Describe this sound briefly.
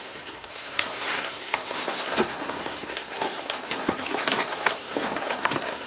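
PVC clothing rustling and crinkling, a faint, irregular run of soft crackles.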